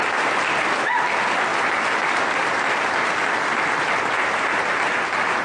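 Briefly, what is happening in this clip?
A concert band's final chord cuts off and rings away in the hall.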